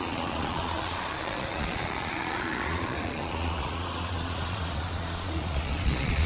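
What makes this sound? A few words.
vehicle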